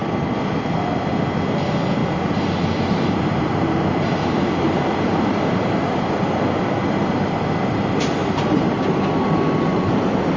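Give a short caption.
New York City Subway R62 train running over elevated steel track, its wheels rumbling and clattering.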